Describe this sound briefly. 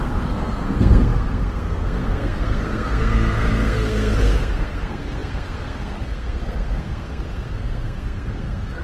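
Street traffic.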